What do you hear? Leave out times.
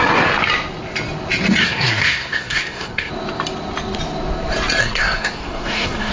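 Steel parts of a motorcycle frame clinking and clanking as they are handled, in several short clusters.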